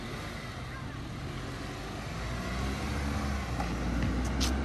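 Car engine running steadily, growing somewhat louder a little past halfway, with a short sharp tick near the end.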